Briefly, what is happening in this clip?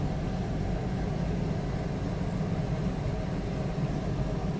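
Steady low hum, like a small motor or fan running.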